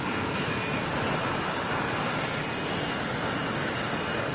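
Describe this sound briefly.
F-35B Lightning II hovering: its jet engine and lift fan make a steady, loud jet noise with a faint high whine over it.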